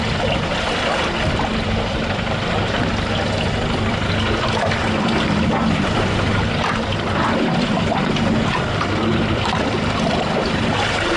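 Fishing boat's engine running steadily, a low even hum, with three short sharp knocks in the second half.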